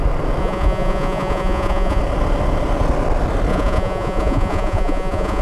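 Motorcycle riding along at a steady speed: the engine running under a loud, even rush of wind and road noise.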